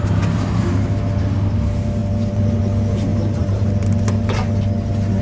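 Steady low machine hum, with a few sharp clicks and a knock about three and a half seconds in as the hinged metal door of a Nissin cup noodle vending machine's hot-water compartment is opened and a paper noodle cup is set inside.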